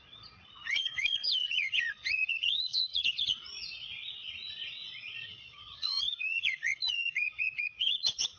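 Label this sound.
magpie-robin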